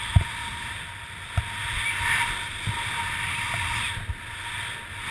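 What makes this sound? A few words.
wind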